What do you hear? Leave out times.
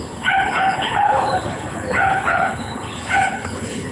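Short pitched bird calls in quick clusters of two or three, repeating several times.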